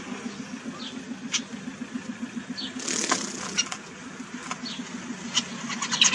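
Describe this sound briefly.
Zebra finches calling.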